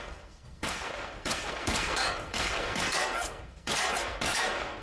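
Pistol gunfire: about ten sharp shots, irregularly spaced, in just over four seconds, each followed by a short ringing tail.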